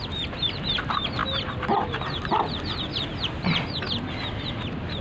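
Chicks cheeping steadily, a quick string of short, high, falling peeps, four or five a second, with a few lower clucks from the mother hen.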